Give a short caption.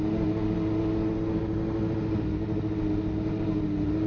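Small motorbike's engine running at a steady cruising speed, an even drone that barely changes pitch, with wind rumbling on the microphone.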